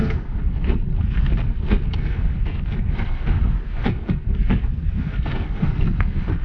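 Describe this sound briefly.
Heavy wind noise on the microphone, a steady low rumble, with water rushing and splashing against the hull of a small sailing dinghy under way.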